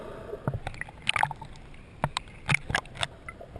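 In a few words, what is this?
water splash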